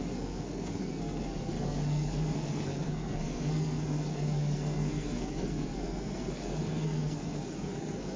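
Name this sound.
loader engine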